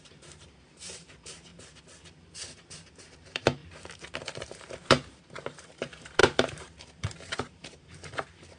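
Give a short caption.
Matcha-green iceberg slime crackling as fingers press and break its dried crust into flakes, a dense run of fine crisp crackles.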